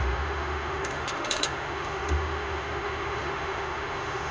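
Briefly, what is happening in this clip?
Steady low hum with a few faint, short clicks of small metal fly-tying tools (bobbin and hackle pliers) handled at the vise while thread and hackle are wound on the hook.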